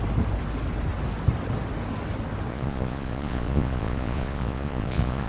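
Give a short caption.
Rigid inflatable boat's engine running slowly at low revs, a steady low hum, under wind rushing over the microphone and waves against the hull.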